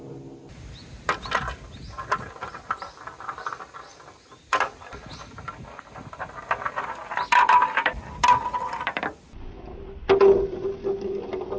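Balls rolling and rattling down a plastic spiral marble-run track, with sharp knocks as they strike the plastic and a steady hum for about two seconds near the end. Right at the end a ball drops onto the bench slats and bounces in quick ticks.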